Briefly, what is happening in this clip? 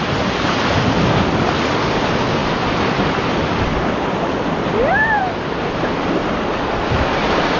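Whitewater rapids rushing and splashing around an inflatable kayak, a steady loud churn of river water.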